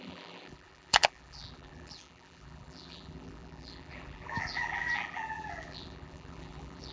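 A rooster crowing once, a drawn-out call about four seconds in, with small birds chirping in short high notes throughout. A sharp double click about a second in.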